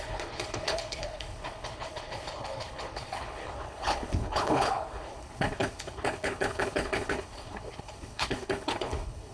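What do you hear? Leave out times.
Airsoft electric guns firing on automatic.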